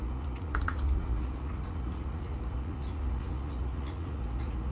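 A quick double click of a computer mouse button, opening a file, over a steady low hum; a few faint clicks follow.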